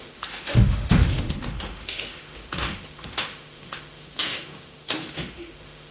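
Scattered knocks and taps of a performer moving about a wooden stage, with two heavy thuds about half a second in; the knocks thin out near the end.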